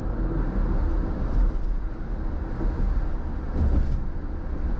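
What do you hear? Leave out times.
Steady low rumble of road and engine noise inside a moving car's cabin, its level even throughout.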